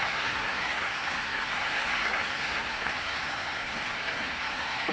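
Chicken pieces and onions sizzling steadily in oil in a frying pan.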